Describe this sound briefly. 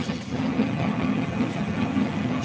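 Wire straightening and cutting machine running.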